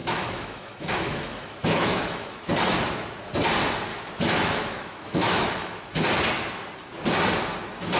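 About a dozen loud bangs, a little under one a second, each ringing out and dying away in a long echo down a hard-floored corridor, with no visible source. They are the unexplained night-time banging that the school's CCTV clip is billed as a poltergeist event.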